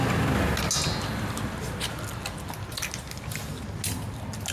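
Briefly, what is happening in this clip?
Eating sounds.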